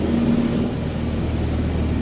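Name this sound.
laser cleaner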